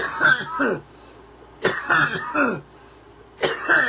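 A man coughing in three bouts, each under a second and about two seconds apart, after inhaling a big dab.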